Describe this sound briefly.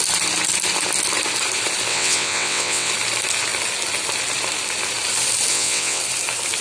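Batter-coated bottle gourd slices deep-frying in hot oil in a kadai.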